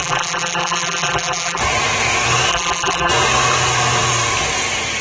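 Tilt-head stand mixer running, its motor giving a steady hum and whine as it beats a cream cheese filling in the steel bowl; the hum drops out and the motor winds down near the end.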